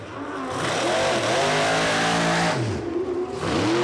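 Old racing pickup truck's engine revving hard. Its pitch swoops up and down several times over a loud rushing noise.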